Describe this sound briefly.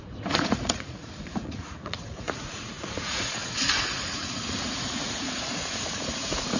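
Plastic bag of grub-killer granules crinkling and crackling as it is handled and opened.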